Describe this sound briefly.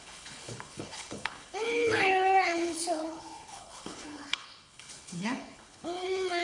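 A young child's high voice singing, holding long, steady notes in two phrases with a pause between.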